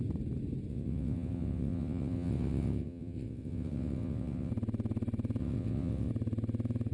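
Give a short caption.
Honda Rancher 420 ATV's single-cylinder four-stroke engine running under way.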